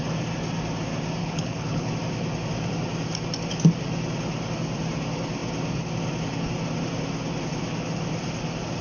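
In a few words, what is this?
machine hum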